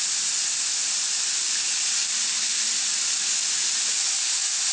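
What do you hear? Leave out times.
Beef burger patties sizzling on a hot ridged grill plate.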